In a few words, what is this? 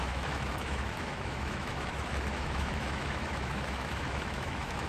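rain on umbrella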